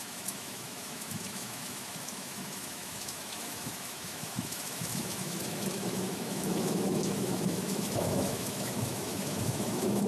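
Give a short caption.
Steady rain hissing and pattering with thunder rumbling low.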